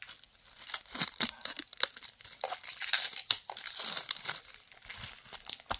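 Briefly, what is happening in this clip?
Clear plastic shrink wrap being peeled and torn off a small box, crinkling and crackling in irregular bursts.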